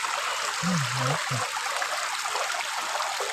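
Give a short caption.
Shallow, rocky stream flowing steadily over and between stones, a constant rush of running water.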